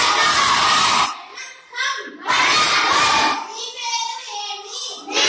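A class of children chanting Tamil words loudly in unison, three times, repeating after a single voice that leads quietly in the gaps between.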